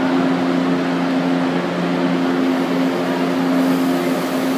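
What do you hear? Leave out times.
São Paulo Metro Line 2 train pulling into the platform and standing with a steady electric hum over broad running noise.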